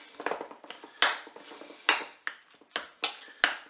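Metal spoon stirring minced meat in a glass bowl, knocking against the bowl in about six sharp clinks between softer mixing strokes.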